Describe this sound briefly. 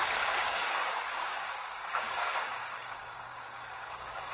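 Sea waves washing onto a beach.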